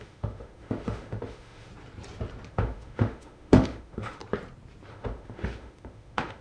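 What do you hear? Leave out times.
Soft, sticky yeast dough being kneaded by hand in a plastic bowl.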